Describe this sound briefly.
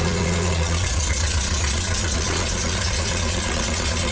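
Air-cooled VW Beetle flat-four engine running in a homemade ATV as it is driven slowly around a yard.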